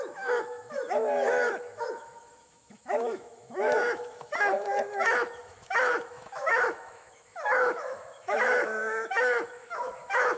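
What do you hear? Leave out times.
Walker coonhounds barking and baying in quick succession, worked up over a raccoon in a wire cage.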